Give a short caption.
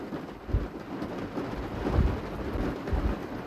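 Steady rain falling, an even hiss, with a few dull low thumps now and then.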